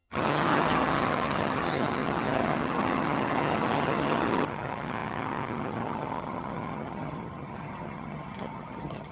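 Road traffic noise: a loud, steady rush that cuts off abruptly about four and a half seconds in, followed by quieter, steady traffic noise.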